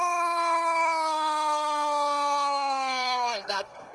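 A football commentator's long, drawn-out goal shout: one unbroken held cry, its pitch sinking slowly, which breaks off near the end.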